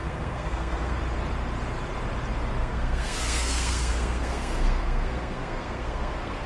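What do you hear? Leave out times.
City street traffic on a wet night: buses and cars running and passing, a steady low engine rumble under a constant hiss. One short, sharp hiss cuts in late on, typical of a bus's air brakes releasing.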